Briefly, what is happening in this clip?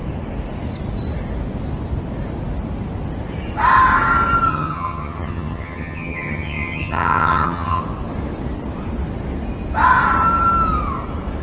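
Red fox calling.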